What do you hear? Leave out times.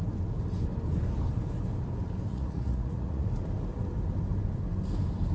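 Steady low rumble of a car driving slowly on a paved road, heard inside the cabin: tyre and engine noise.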